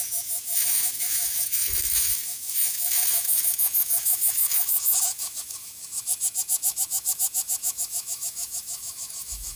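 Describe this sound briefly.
Lesser coucal chicks in the nest making quick, evenly repeated raspy hissing breaths for long stretches, with a faint tone in some of them. A few knocks in the dry grass of the nest come in between.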